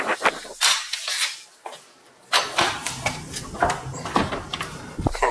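Scattered clicks and light knocks of a hand working a metal handle on an aluminium window frame, with a short quiet gap about one and a half seconds in.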